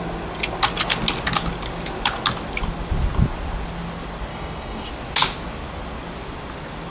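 Computer keyboard typing: a quick run of keystrokes, then a single much louder keystroke, the Enter key, about two seconds later.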